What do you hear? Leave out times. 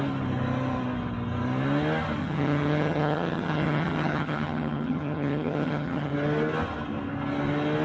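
Polaris TX340 snowmobile's two-stroke engine running under way, its pitch rising and falling with the throttle.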